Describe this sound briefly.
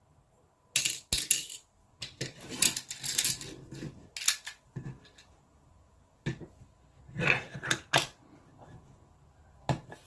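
3D-printed plastic screw-tray sections clicking and knocking against each other as they are lifted apart and snapped back together on their magnets, with loose screws and nuts rattling inside.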